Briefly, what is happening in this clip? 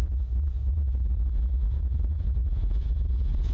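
Dayton Audio CS1200 12-inch subwoofer playing a film soundtrack's deep bass rumble on its own, very loud and sustained, pushing a room SPL meter to about 101 dB. It is set to its maximum clean output before distortion.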